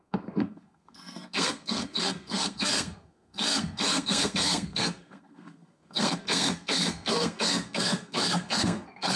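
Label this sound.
scrubbing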